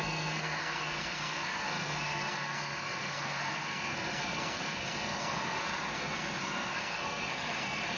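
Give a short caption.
A Boeing 737-800's CFM56-7B turbofan engines running at high thrust during the takeoff roll: a loud, steady jet noise with a hissing edge.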